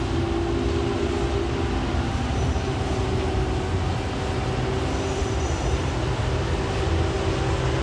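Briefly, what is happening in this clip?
TasRail TR-class diesel-electric locomotives hauling a loaded log train, their engines running with a steady drone that grows steadily louder as the train approaches.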